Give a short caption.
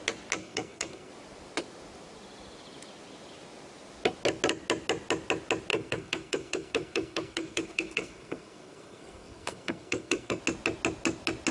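A hammer striking a steel chisel to cut a joint notch into a log post.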